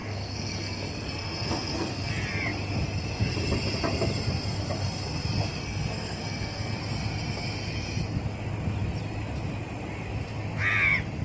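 Outdoor background with a steady low hum and rumble and a steady high drone that stops about two-thirds of the way through; about ten and a half seconds in, a single short bird call stands out as the loudest sound.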